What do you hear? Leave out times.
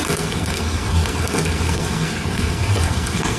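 Water trickling steadily into a pond, with sharp crackles and rustling of plastic wrapping and cardboard as a parcel is torn open by hand.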